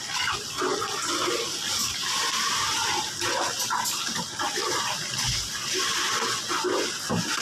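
Chicken pieces being stirred in boiling adobo sauce in a metal pan: wet sloshing and bubbling, with several sharp knocks and scrapes of the utensil against the pan.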